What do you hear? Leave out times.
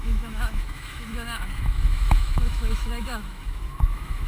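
Sliding down a groomed ski run.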